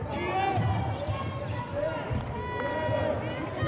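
A basketball being dribbled on a hardwood court, its bounces coming as repeated low thumps, with faint voices in the background.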